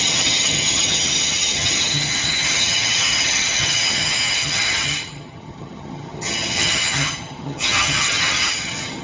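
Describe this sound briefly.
Southeastern electric multiple-unit train moving slowly past the platform, its wheels squealing in a high-pitched, several-toned screech over a low rumble.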